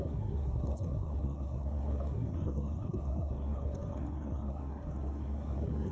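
Motor vehicle engine running steadily while on the move, with wind buffeting the microphone.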